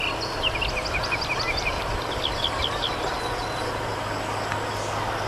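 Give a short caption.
Outdoor ambience of birds chirping and trilling now and then over a steady background hiss.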